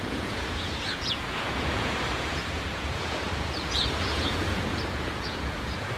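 Steady outdoor wind noise with a low rumble, and small birds chirping briefly several times.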